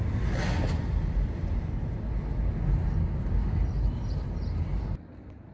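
Car driving along a town street, heard from inside the cabin: a steady low rumble of engine and tyre noise, with one short louder noise about half a second in. About four and a half seconds in it cuts off abruptly to much quieter outdoor ambience.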